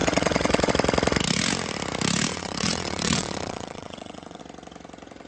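Four-stroke motorized-bicycle kit engine running, with four quick throttle blips about two to three seconds in, then settling and growing quieter toward the end.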